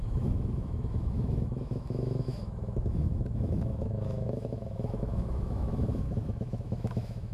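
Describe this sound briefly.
Small motor scooter engine running at low speed over a muddy, rutted dirt track, with rattling from the bike over the rough ground.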